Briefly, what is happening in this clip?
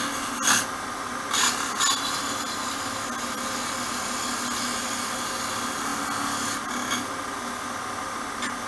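Wood lathe running while a small dovetail scraping tool cuts a chuck recess into the face of a spinning wooden disc blank: a steady cutting hiss over the motor hum, with a few knocks.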